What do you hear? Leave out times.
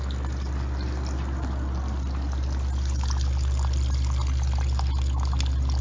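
Spring water running from a pipe into a plastic PET bottle and splashing onto pebbles, a steady trickling pour with small splashes.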